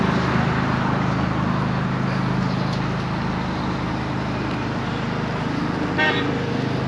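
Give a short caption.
Roadside traffic sound.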